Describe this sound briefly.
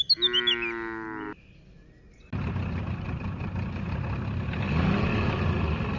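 Water buffalo mooing a few times.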